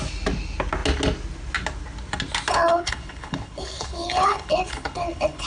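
Light plastic clicks and taps from a Barbie doll being handled and fitted onto a plastic toy scooter, most of them about a half to one and a half seconds in. A child's voice is heard briefly a few times.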